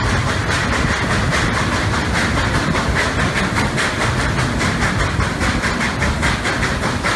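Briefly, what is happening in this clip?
Durango & Silverton's K-36 2-8-2 steam locomotive No. 481 pulling its narrow-gauge train: a steady rhythm of beats with wheel clatter under a constant hiss.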